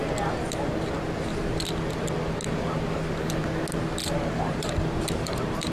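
Poker chips clicking as they are handled at the table: scattered sharp clicks, several a second and irregular, over a faint murmur from the crowd and a steady low hum.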